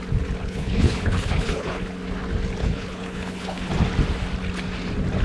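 Wind rumbling on the microphone over a steady low motor drone, with scattered irregular knocks.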